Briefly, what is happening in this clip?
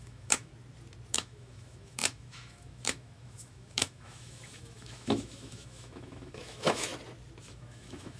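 Trading cards being handled and set down one after another.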